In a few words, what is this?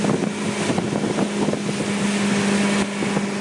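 motorboat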